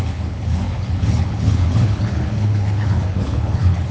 Damnoen Saduak, Amphoe Damnoen Saduak, Ratchaburi, Thailand - drone log 12/03/2013
damnoen saduak floating market
(zoom h2, build in mic)
จังหวัดนครปฐม, ราชอาณาจักรไทย